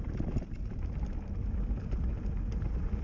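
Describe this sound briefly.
Mountain bike riding fast down a dirt singletrack: rumbling tyre noise and wind buffeting the microphone, with frequent clicks and rattles from the bike over bumps.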